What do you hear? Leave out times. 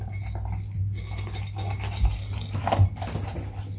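Labrador puppy eating dry kibble from a bowl.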